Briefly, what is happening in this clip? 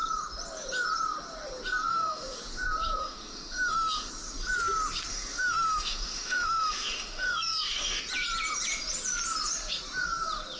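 Birds calling in the morning.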